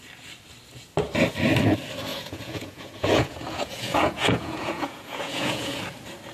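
Boxed card decks being handled and slid around inside a cardboard shipping box, rubbing and scraping against the cardboard, with a few short knocks. The sharpest knock comes about halfway through.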